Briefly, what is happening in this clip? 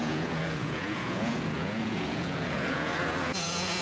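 Motocross dirt bike engines racing, several at once, revving up and down in pitch through throttle and gear changes.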